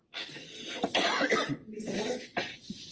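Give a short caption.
A man coughing and clearing his throat in several loud bouts.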